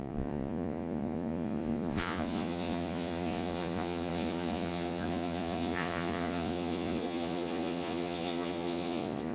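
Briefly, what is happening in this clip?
A few sharp plastic clicks and knocks.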